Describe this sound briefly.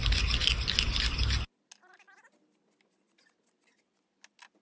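Handling noise as a fluxed copper pipe and elbow are set down on a plywood table.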